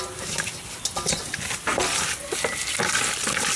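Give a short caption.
Hands kneading raw fish and marinade in a stainless steel bowl: irregular wet squelches, with clicks and knocks against the metal.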